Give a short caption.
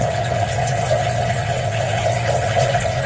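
A steady low machine hum with a rushing, water-like noise, like a pump running, and a few faint ticks.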